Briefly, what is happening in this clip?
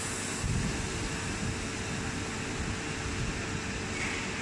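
Steady machinery hum in a factory hall.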